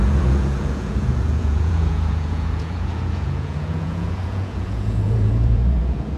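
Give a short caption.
A motor vehicle engine running close by.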